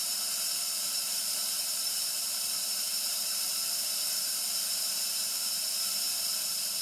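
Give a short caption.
Atlas Copco ZT 22 two-stage oil-free air compressor running loaded, a steady high-pitched whine over hiss.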